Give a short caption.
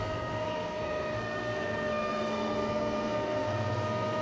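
Hummingbird helicopter with a V8 engine heard from on board in flight: steady engine and rotor noise with a high whine that drifts slightly in pitch.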